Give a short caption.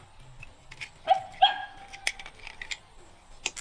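Angle grinder with a thin cutting disc running steadily as it cuts through a rusty steel ball bearing, in two long runs. Between them come scattered metal clinks and knocks as the bearing's parts are handled.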